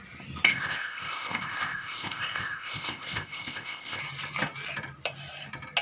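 A spoon stirring hot milk that is splitting with added vinegar in a metal pot, scraping and clinking against the pot. A steady hiss starts about half a second in, and sharp clinks come more often near the end.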